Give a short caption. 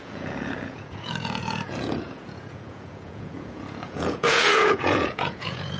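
A black panther calling in a string of rough, throaty big-cat calls after a brief silence.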